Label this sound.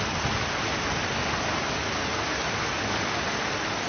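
noise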